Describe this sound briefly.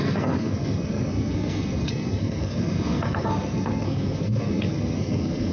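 Restaurant room noise.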